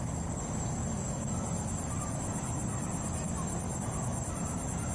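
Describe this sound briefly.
Crickets trilling steadily in a continuous high-pitched chorus.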